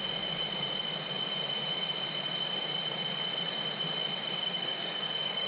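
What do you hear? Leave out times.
Shallow rocky stream running over small rapids, with a steady high-pitched drone of insects, likely cicadas, over it.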